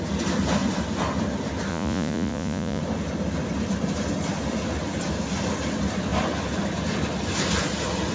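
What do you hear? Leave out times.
Tractor-powered paddy thresher running steadily while rice sheaves are fed in: a continuous mechanical drone of the engine and spinning threshing drum, with a few brief swishes.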